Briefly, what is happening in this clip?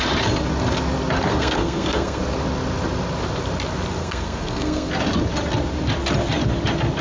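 Heavy diesel engines of a dump truck and a CAT excavator running, a steady low drone.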